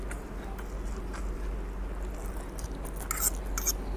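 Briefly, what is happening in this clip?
Eating instant fried noodles with a fork: quiet chewing.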